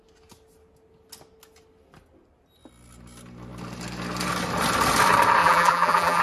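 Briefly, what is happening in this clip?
A few light clicks.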